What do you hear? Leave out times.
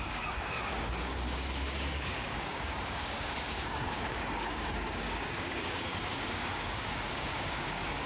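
City street traffic: a vehicle passing.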